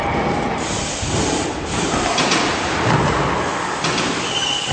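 BMX tyres rolling over skatepark ramps and floor, a steady rumbling noise.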